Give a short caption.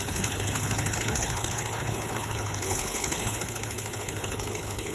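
Allis-Chalmers D17 tractor's four-cylinder engine running steadily at low speed while it works its front-end loader.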